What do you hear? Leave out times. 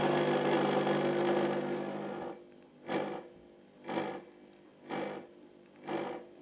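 Gaggia Classic espresso machine's pump pulling a double espresso shot.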